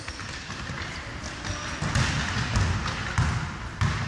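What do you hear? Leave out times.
A basketball dribbled and bouncing on a wooden gym floor, with short high sneaker squeaks now and then and children's voices in the background.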